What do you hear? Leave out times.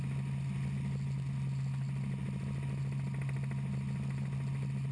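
Helicopter in flight, heard on board: its engine and rotors make a loud, steady drone with a strong low hum that holds unchanged throughout.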